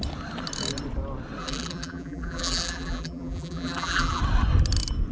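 Penn spinning reel being cranked to reel in a hooked fish, its gears whirring and clicking in uneven short bursts.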